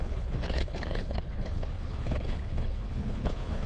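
Wind buffeting the microphone of a moving action camera, a steady low rumble, with a cluster of short clicks and scrapes about a second in.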